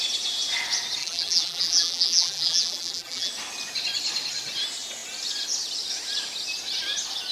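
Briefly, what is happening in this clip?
Birds chirping and twittering continuously in many short, high calls.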